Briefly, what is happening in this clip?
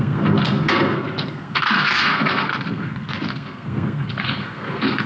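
Irregular knocks, thuds and clatters, many in quick succession, from soldiers with rifles pushing through a doorway and moving about a building.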